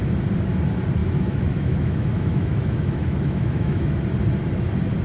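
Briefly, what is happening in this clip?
Steady engine and airflow rumble inside the cabin of an Air Japan Boeing 787-8 on final approach, heard from a seat beside the wing-mounted engine.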